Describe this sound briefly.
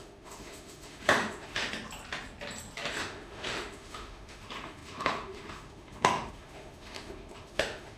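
Doberman eating raw beef tail and chicken from a stainless steel bowl: irregular wet chewing and sharp crunches as it bites through meat and small bones.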